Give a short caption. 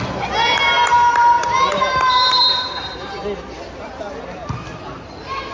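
Volleyball game: sharp thuds of the ball being struck and landing several times, over children's voices calling and shouting.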